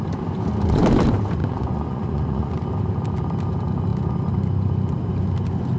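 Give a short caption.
Caterpillar C13 ACERT diesel of a 2007 MCI D4500CL coach heard from inside the bus, its engine speed stepping up and down as it drives.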